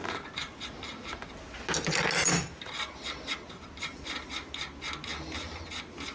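Locknut being spun off the threaded axle of a cup-and-cone rear bicycle hub by hand: faint rubbing and light clicks of metal threads turning. A louder scraping rub comes about two seconds in.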